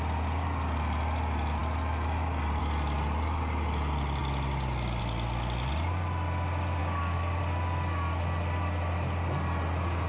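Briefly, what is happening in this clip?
Oliver 1650 tractor's six-cylinder diesel engine running steadily while driving through mud.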